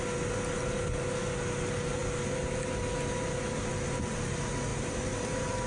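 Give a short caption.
Steady hum of factory machinery, a constant drone with a held whine, with a few faint clicks of metal parts and an Allen key being handled.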